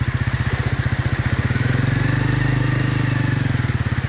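Honda motorcycle's single-cylinder engine running with an even pulsing exhaust beat as it rides through shallow floodwater on the road, picking up a little in the middle and easing off again.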